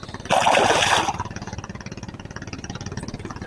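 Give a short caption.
A small engine idling steadily at low level.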